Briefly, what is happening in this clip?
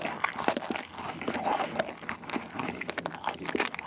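Close-miked biting and chewing of a flaky cream-filled puff pastry.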